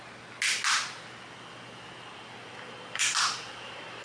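Plastic mode button on a small handheld personal fan clicked twice in quick press-and-release pairs, once about half a second in and again near the end, as the fan's modes are switched.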